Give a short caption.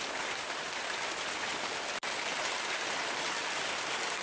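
Steady rain: a dense, even hiss of falling drops, with many small drop impacts on leaves and hard surfaces.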